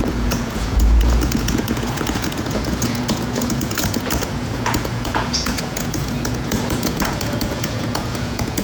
Sound effects > Natural elements and explosions
RAINInt rain from inside house DOI FCS2
rain from inside the house